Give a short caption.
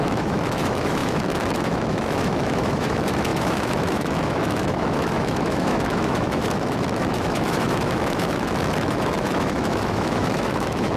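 Jan Shatabdi Express passenger train running at speed, heard from a coach doorway: a loud, steady rush of train noise with wind blowing hard on the microphone.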